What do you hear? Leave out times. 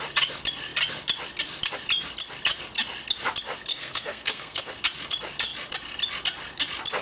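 Bow drill fire-making.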